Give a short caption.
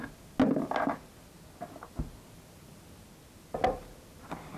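Plastic jars and tubs of salvaged radio parts handled and set down on a wooden tabletop: a string of knocks and clatters.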